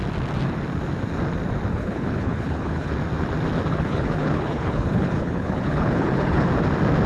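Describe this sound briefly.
S650 hexacopter's six electric motors and propellers whining, heard from the onboard camera.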